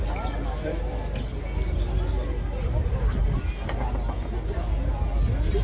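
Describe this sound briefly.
Outdoor café background: faint chatter of other voices over a low steady rumble, with a few light clicks of cutlery on a plate.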